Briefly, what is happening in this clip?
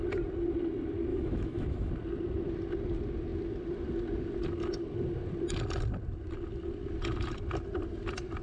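Bicycle riding along a road, heard from a camera mounted on the bike: low wind rumble on the microphone and tyre noise with a steady hum.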